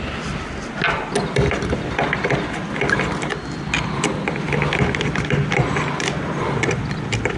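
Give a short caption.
Irregular small clicks and taps of a thin screwdriver tip working against a Hikvision ColorVu bullet camera's housing, prying at the glued side strips at its front.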